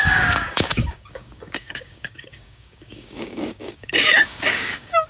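A puppy's short whine falling in pitch right at the start, followed by a sharp click; soft breathy noises come about four seconds in.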